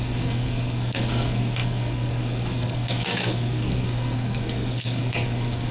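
A few sharp clicks and taps of hardened isomalt sugar pieces handled on a stainless steel worktable, loudest in a quick cluster about two and a half seconds in, over a steady low hum.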